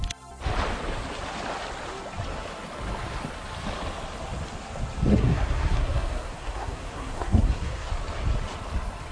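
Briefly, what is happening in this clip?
Wind buffeting the microphone in gusts over small waves lapping at the shore of a lake, with a few brief sharp splashes.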